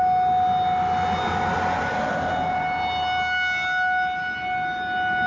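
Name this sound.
siren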